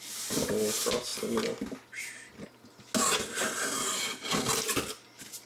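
Cardboard shipping box being slit open and handled: scraping and rubbing of cardboard in short stretches, with a sudden loud noise a little under three seconds in as the box is pulled about.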